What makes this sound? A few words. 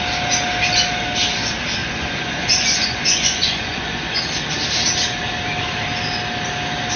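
birds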